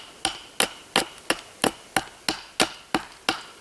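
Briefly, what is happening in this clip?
Knife blade chopping down along a peeled wooden stick braced on a stump, whittling it to shape.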